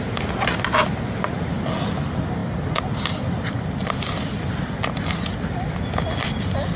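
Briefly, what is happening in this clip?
Kitchen knife chopping green bell pepper on a plastic cutting board: about eight sharp, irregularly spaced knocks of the blade on the board.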